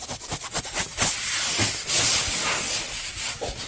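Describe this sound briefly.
Scratchy rustling on bedding and a flat strip toy as a kitten paws and scrabbles at it.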